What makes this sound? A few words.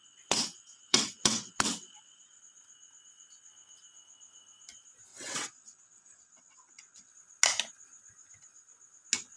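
transfer switch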